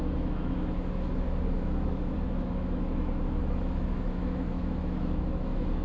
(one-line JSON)
{"title": "vancouver, north harbour, sea bus landing", "description": "sound of the boat motor, slowing down, opening of the doors and people exit thesea bus cabin\nsoundmap international\nsocial ambiences/ listen to the people - in & outdoor nearfield recordings", "latitude": "49.31", "longitude": "-123.08", "timezone": "GMT+1"}